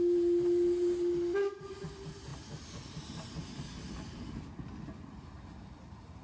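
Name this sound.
steam whistle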